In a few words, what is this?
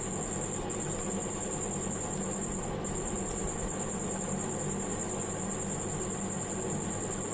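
room noise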